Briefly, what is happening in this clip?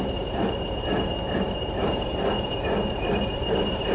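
Midland 4F 0-6-0 steam locomotive working hard as it pulls away up the incline.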